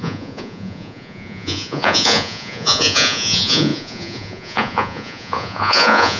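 A serving utensil clinking and scraping against an enamel cooking pot and drinking glasses as thick, warm chocolate pudding is ladled out: a run of sharp clinks and short scrapes, with the loudest clusters about two seconds in and again near the end.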